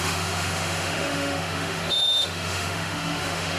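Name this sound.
excavator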